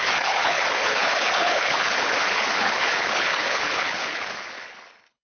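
Concert audience applauding, with a faint cheer or call over the clapping. The applause fades out and stops about four and a half seconds in.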